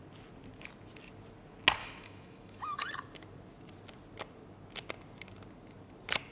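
Hard plastic clicks and knocks of ClicBot robot modules being handled and reoriented at their connector. A sharp click about one and a half seconds in and another near the end, several lighter ticks, and a short squeak in between.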